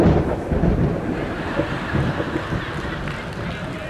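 A congregation in a large sanctuary applauding, with voices mixed in, loud at first and slowly dying away.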